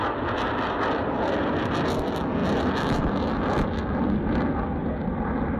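Sukhoi Su-27 fighter's twin turbofan engines passing overhead: loud, steady jet noise, easing slightly near the end.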